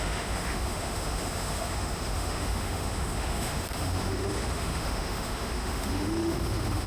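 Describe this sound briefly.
Insects chirping steadily, a fine high pulsing trill, over a low outdoor rumble.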